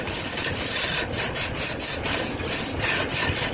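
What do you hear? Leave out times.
Hand-held turning tool cutting into a spinning wood blank on a wood lathe: a continuous scraping rasp that pulses rapidly.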